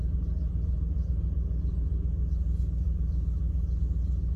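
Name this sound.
rumble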